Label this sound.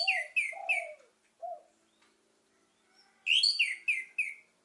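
thrush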